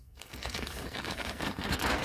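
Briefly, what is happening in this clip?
Clear zip-top plastic bag being handled and opened by hand.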